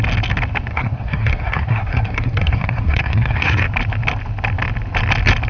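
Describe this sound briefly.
Lancia Stratos driven on a rough forest road, heard from inside the cabin: a steady engine drone under loud road noise, with constant clattering and knocking. The knocking is the right rear shock absorber's cartridge, loose in its case, hitting the bottom of the case at every bump.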